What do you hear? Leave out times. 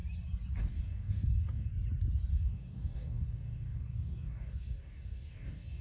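Outdoor garden ambience: small birds chirping now and then over a low steady rumble, with a couple of soft knocks later on.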